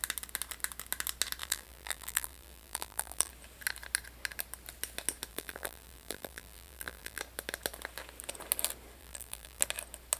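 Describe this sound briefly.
Long acrylic fingernails tapping and scratching across the tiny shells glued over a seashell-covered jewelry box: a dense, irregular run of light clicks and scrapes.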